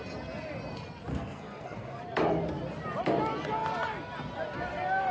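Indistinct voices of players and spectators calling out across an outdoor football field. There is a sharp clap-like crack about two and a half seconds in and a second one just under a second later.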